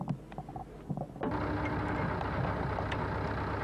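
A few light metallic clicks of hand tools on machinery. About one and a half seconds in, a steady, even mechanical hum starts and runs on.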